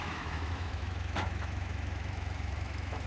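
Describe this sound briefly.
Flatbed tow truck's engine running steadily at idle while a car is loaded up its steel deck, with a few sharp metallic knocks along the way.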